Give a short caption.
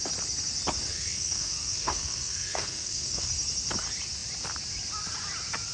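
Steady, high-pitched insect chorus, with small birds chirping briefly now and then.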